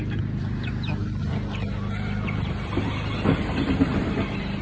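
A steady low machine hum, with young chickens giving short falling peeps as they peck at tomato scraps. A few knocks come about three and a half to four seconds in.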